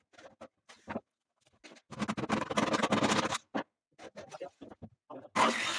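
Irregular scraping and knocking of hands and tools working on wooden cabinets, then a little over five seconds in a corded electric drill starts up and runs steadily.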